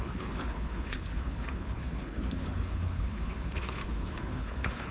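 A person chewing a mouthful of steak teriyaki and rice close to the microphone: soft wet mouth sounds with a few faint clicks, over a low steady hum.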